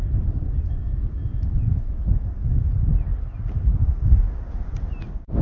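Wind buffeting the action camera's microphone: a low, gusting rumble. It cuts off suddenly near the end.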